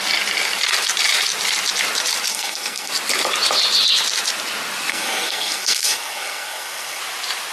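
Small stones clicking and knocking against each other while damp soil crunches as they are pressed by hand into gaps between rocks, with one louder crunch about five and a half seconds in.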